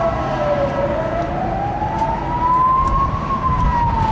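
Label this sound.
siren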